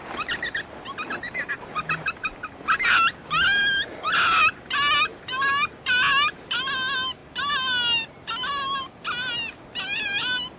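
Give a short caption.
Coyote yips and howls.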